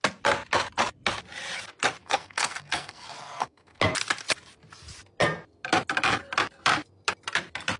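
Irregular run of sharp clicks and knocks, several a second with short pauses, as packaged drinks are handled and set down: a cardboard four-pack box and aluminium cans tapped against a stone countertop and a clear plastic organizer bin.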